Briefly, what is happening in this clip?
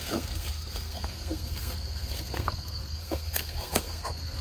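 Insects droning in a steady high-pitched chorus, with scattered small clicks and rustles and a low rumble underneath.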